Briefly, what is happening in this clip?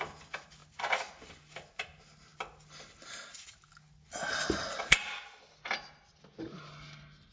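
A magnetic pick-up tool scraping and clinking against metal inside a steel pickup-truck frame rail as it fishes for a part that fell down inside.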